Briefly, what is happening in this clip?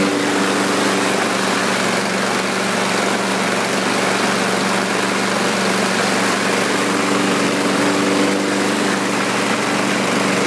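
Briggs & Stratton 675EXi single-cylinder engine on a Husqvarna LC221A AWD walk-behind mower, running at a steady speed.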